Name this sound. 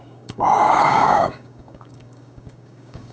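exhale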